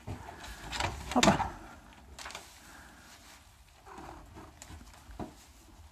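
A calf sniffing and snuffling with its nose right up against a cat, with one loud breathy snort about one and a half seconds in and softer sniffs and shuffles later.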